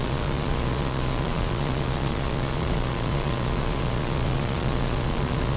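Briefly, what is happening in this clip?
Steady electrical mains hum with a buzzing stack of overtones under an even hiss: the background noise of the recording, with no other sound.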